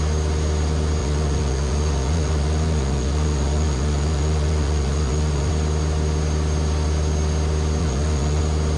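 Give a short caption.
Van's RV-7A's piston engine and propeller droning steadily, heard inside the cockpit in level cruise flight, with a thin steady high whine above the drone.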